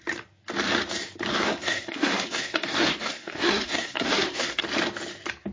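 Manual pull-cord food chopper whirring in quick repeated pulls, its blades spinning through onion, garlic, fresh herbs and walnuts to grind a green chutney. It stops just before the end.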